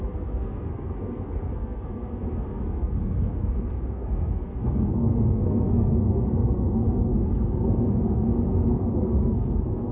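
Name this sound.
car interior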